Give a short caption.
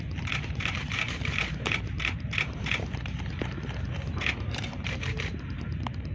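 Boots of a marching flag escort striking a concrete surface.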